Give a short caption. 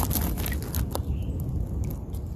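Songbirds singing.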